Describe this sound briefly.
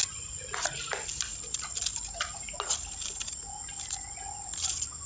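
Scattered short animal calls and clicks.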